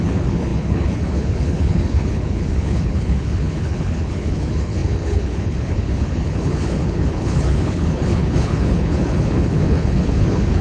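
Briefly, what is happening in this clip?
CSX freight train rolling past with a steady low rumble.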